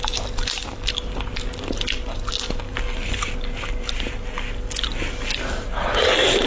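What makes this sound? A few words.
prawn shell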